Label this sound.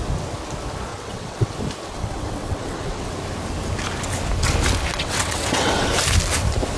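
footsteps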